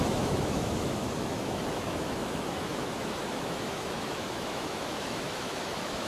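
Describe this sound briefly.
Ocean surf: a steady wash of waves.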